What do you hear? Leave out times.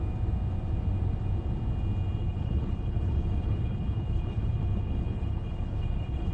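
Cab interior of a loaded semi truck rolling down a steep snowy grade in eighth gear, held back by its engine with the service brakes released: a steady low engine and road rumble with a faint, thin high-pitched whine over it.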